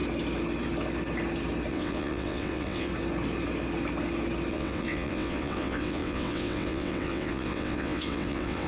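Chicken frying in hot oil: a steady sizzle with a faint steady hum underneath and a sharper click near the end.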